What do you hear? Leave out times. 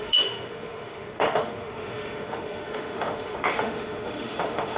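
A wooden spatula clinks, knocks and scrapes against an earthenware clay pot while okra is stirred, under a steady low hum.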